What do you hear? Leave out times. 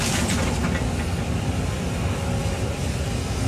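An excavator's diesel engine runs steadily under work.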